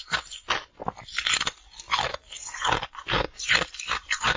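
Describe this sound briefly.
Close-miked ice crunching and chewing: a dense, continuous run of sharp cracks and crackles as pieces of a frozen ice bowl and blue shaved ice are bitten and chewed.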